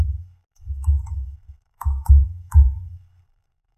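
Computer keyboard keys being typed, quietly, in four short bursts of clicks with soft thuds.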